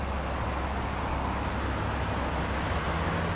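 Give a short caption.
City street traffic: car and heavier vehicle engines running and idling in a steady low rumble.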